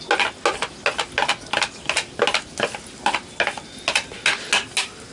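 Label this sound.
cooking pot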